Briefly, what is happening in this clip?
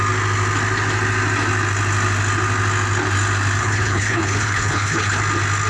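JCB JS81 tracked excavator's diesel engine running steadily as it digs, with a steady high whine over the engine note.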